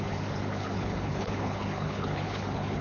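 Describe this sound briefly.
Aquarium water circulating, a steady trickling, pouring sound over a low steady hum.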